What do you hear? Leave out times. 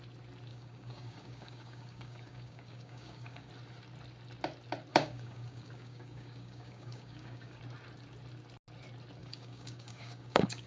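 Metal spatula scraping and clanking against a metal wok while chicken adobo is stirred and turned in its sauce.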